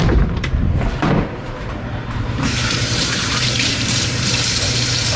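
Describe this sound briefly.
Kitchen faucet running into a stainless steel sink while hands are rinsed under the stream.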